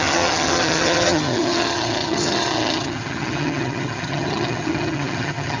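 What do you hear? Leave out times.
A 1971 Chevrolet pulling truck's engine at full throttle dragging a weight sled, its revs wavering and climbing.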